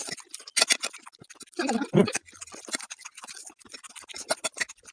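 Forks clicking and scraping on plates while noodles are eaten, with chewing and slurping; a short, louder mouth sound about two seconds in.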